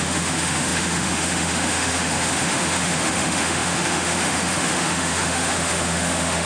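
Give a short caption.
Kubota DC-93 rice combine harvester running steadily while it cuts and threshes rice: its diesel engine runs with a constant low hum and the machinery adds an even noise over it.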